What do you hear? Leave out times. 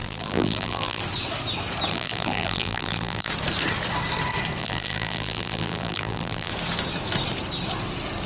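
Chickens clucking, over scattered sharp clicks and crunches of people eating roast duck.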